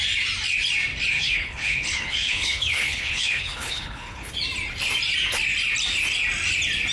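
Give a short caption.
A flock of birds squawking and chirping in a busy, continuous chatter of rapid calls, swelling louder in several stretches.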